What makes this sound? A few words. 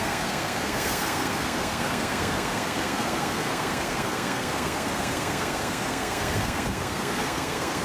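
rushing water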